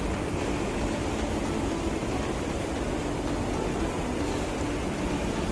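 Shallow rocky hill stream running over stones and small cascades: a steady rush of water.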